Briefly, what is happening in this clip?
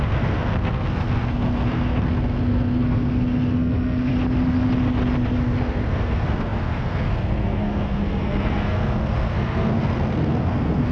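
Motorcycle engine running at a steady cruise.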